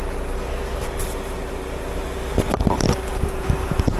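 Timber truck's diesel engine idling with its crane hydraulic pump engaged, a steady low hum with a faint even drone over it. Several knocks and rubs from the phone being handled against clothing, about two and a half seconds in and again near the end.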